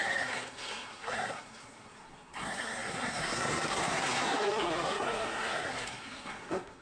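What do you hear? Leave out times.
Brushless electric motor of a Traxxas X-Maxx RC monster truck whining, its pitch rising and falling as the throttle is worked.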